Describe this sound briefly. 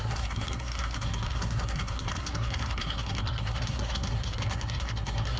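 Car engine idling steadily, heard at its exhaust tailpipes: an even, low exhaust note.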